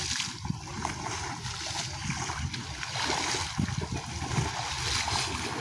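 Several people wading through shallow water, their legs splashing unevenly with each stride.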